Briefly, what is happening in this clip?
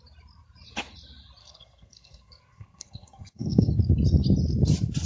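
Small birds chirping in short high calls.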